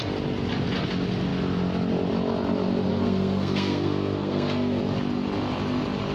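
Komatsu PC78UU excavator's diesel engine running steadily during demolition, with a few sharp knocks of breaking wall and falling debris near the start and again about three and a half seconds in.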